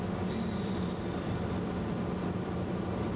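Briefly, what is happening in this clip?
Steady road and tyre noise inside the cabin of a 2011 VW Tiguan cruising at highway speed, with a constant low drone.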